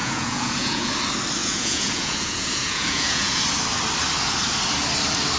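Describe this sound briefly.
Aerosol spray-paint can spraying in long, nearly unbroken hissing passes.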